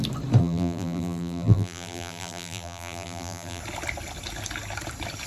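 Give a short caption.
Tap water running into a plastic blender jug full of rolled oats.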